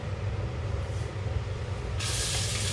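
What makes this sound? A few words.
frying oil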